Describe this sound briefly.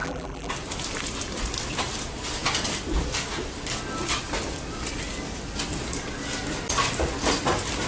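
A pet dog making small whining sounds over scattered knocks and rustles as plastic-wrapped sausage rolls are cut open and handled at an electric skillet.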